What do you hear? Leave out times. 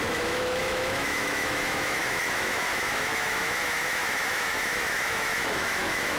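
Super late model dirt track race car's V8 engine at racing speed, heard from inside the car.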